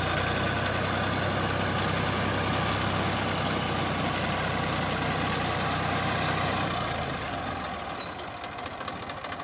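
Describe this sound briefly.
Massey Ferguson 1035 DI tractor's three-cylinder diesel engine running as it drives, pulling a loaded trailer.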